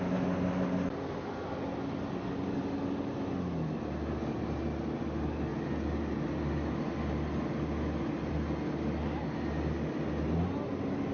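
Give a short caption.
A combine harvester's engine running.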